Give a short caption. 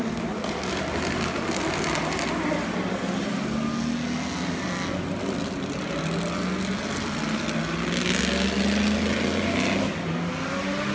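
A stream of endurance race cars, GT cars among them, driving past one after another at parade-lap pace, their engine notes rising and falling in pitch as each car goes by.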